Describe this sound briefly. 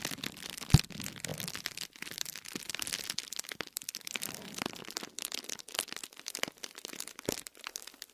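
Large bubble wrap squeezed and kneaded by hand close to the microphones: a dense, continuous crackle of plastic.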